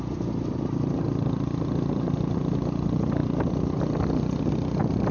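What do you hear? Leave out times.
Engine of a moving road vehicle running steadily under load, with road and wind noise.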